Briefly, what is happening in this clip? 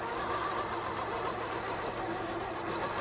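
Electric RC rock crawler, a brushless Hobbywing Fusion SE motor, whining with its drivetrain as it climbs over rock, with a few knocks and people talking in the background.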